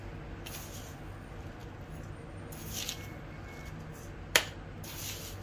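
Sugar spooned onto grated coconut in a bowl: a few faint, short hisses of pouring grains and one sharp click about four and a half seconds in, over a steady low hum.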